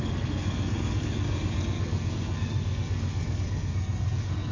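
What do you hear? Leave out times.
Diesel locomotive of a double-stack container train passing close by, its engine running with a steady deep drone that is loudest as the lead unit approaches.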